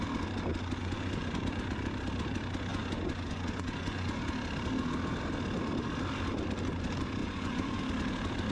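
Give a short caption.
Off-road dirt bike engine running under way, its pitch holding fairly steady.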